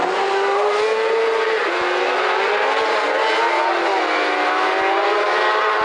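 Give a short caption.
Several rallycross buggy engines racing together, their overlapping notes revving up and down through a corner.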